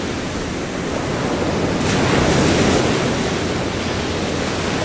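Sea waves washing onto the shore, with wind buffeting the microphone; the surf swells a little louder about two seconds in.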